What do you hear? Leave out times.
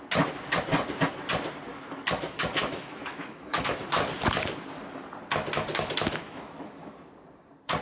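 Gunfire in repeated rapid bursts of several shots each.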